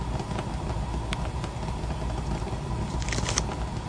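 Gas stove burner running under a hot wok, a steady low rumble, with a few light clicks about a second in and again near the end.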